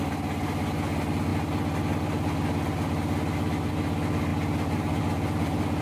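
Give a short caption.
Log band sawmill running steadily under power, its blade cutting through an old hardwood log.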